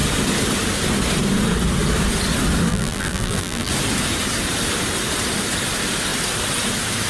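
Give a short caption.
Steady heavy rain with rolls of thunder.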